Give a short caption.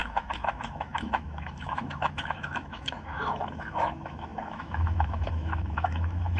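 Close wet chewing and lip-smacking of a full mouthful of curry and rice, mixed with squishing as a hand works the soaked rice.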